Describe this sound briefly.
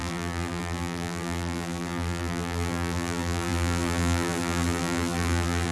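Storm of heavy rain and strong wind lashing trees.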